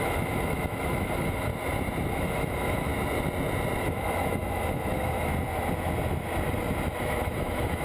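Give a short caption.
Motorcycle engine running steadily at road speed, heard close from a camera mounted on the bike, with wind and road noise rushing over the microphone.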